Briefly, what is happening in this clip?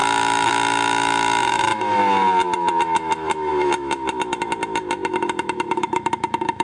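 Scooter engine running steadily through a Tecnigas aftermarket exhaust.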